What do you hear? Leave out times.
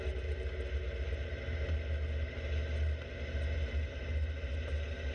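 Open-cockpit sports car's engine running steadily at track speed, heard onboard with a heavy low rumble of wind buffeting on the microphone.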